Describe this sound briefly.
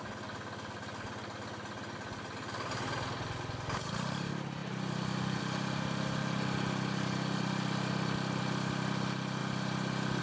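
GM 2-71 Detroit Diesel, a two-cylinder two-stroke diesel fitted to a 1949 Farmall M, running with a steady clatter.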